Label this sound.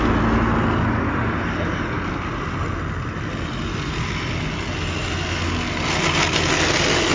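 RC car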